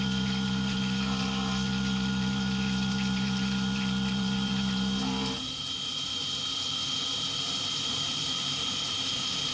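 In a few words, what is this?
CNC mill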